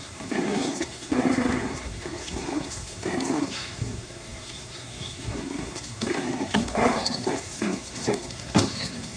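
Four-week-old Coton de Tulear puppies play-growling in a string of short, small growls, with a single sharp knock near the end.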